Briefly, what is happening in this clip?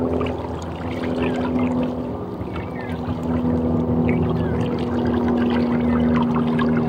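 Small waves lapping and trickling at the lake's edge.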